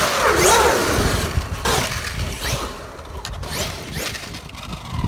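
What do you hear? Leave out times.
Traxxas X-Maxx 8S RC monster truck's 1200 kV Velineon brushless motor and drivetrain whining, swooping up and down in pitch with the throttle as the truck drifts on ice.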